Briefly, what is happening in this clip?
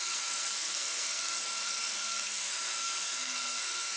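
Shop vacuum running steadily, a high motor whine over rushing air, as its hose nozzle sucks dirt and debris off a wooden board.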